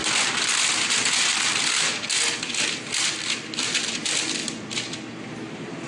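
Stiff waterproof paper bowl liner for an Incinolet incinerating toilet rustling and crinkling as it is pushed into the steel bowl. The crinkling dies down about four and a half seconds in.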